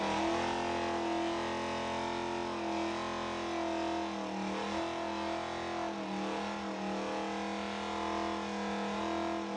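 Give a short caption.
Ford Mustang engine held at high revs through a long burnout, its rear tyres spinning on the pavement.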